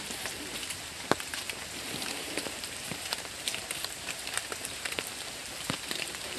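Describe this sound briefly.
Steady rain falling, with irregular drops ticking sharply on nearby surfaces.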